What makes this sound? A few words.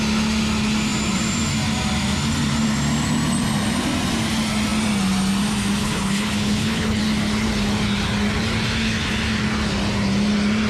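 tractor engine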